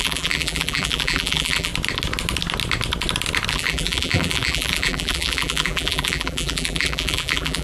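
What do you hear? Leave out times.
Typing on a Monokei KFE CE custom mechanical keyboard with lubed and filmed Cherry MX Black linear switches, a polycarbonate plate and GMK doubleshot ABS keycaps.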